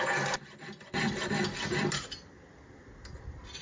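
Jeweller's saw cutting a small notch into a silver hoop: a few short scraping strokes over the first two seconds, then only faint scratches.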